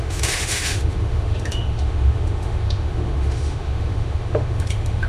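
Water splashing and dripping as a hand works soaked black fungus (wood ear) pieces in a bowl of water. There is a short splash about half a second in, then scattered drips and small wet clicks, over a steady low hum.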